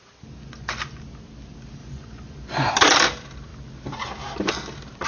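Plastic parts and gears of a cheap mini sewing machine's opened housing clicking and clattering as it is handled, with a loud clatter about three seconds in and a shorter one near the end.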